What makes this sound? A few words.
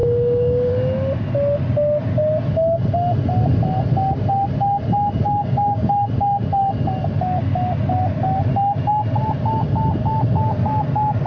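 variometer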